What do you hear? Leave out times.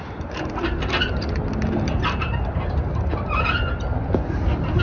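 Wind rumbling on the microphone, with scattered clicks and rattles from a playground bucket swing's chains as it sways.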